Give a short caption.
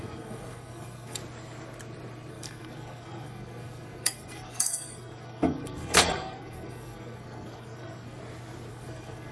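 Steady low hum of a running dishwasher.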